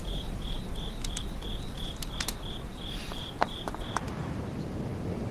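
Crickets chirping in an even, high-pitched rhythm of about four to five chirps a second over low background noise, with a few faint clicks; the chirping stops about four seconds in.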